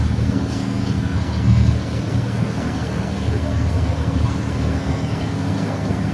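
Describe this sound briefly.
Motor yacht's inboard engines running at low cruising speed close by: a steady low engine drone with a hum of several tones.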